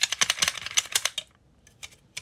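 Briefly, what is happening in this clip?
A small brush scrubbing a soapy toy car's body in quick back-and-forth strokes, in spells with short pauses.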